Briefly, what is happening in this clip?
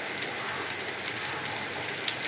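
Heavy rain falling steadily, hissing and splashing on waterlogged ground, with many sharp ticks of nearby drops hitting close by.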